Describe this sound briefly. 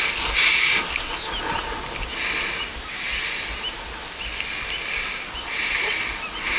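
A person walking across tundra grass.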